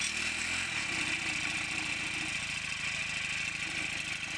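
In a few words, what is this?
brush cutter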